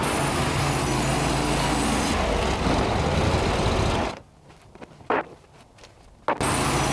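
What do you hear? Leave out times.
Norwood LumberMate 2000 portable band sawmill running, its gas engine steady as the band blade saws boards off a white oak cant.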